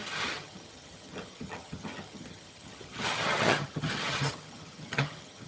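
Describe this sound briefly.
Lino cutter with a small gouge blade scraping through a lino sheet, carving small circles.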